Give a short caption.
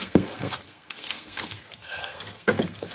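Split firewood logs knocking and clattering against each other as they are handled and stacked, with irregular sharp knocks and scraping, in a small hard-walled room.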